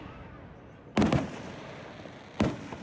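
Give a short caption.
Aerial firework shells bursting overhead.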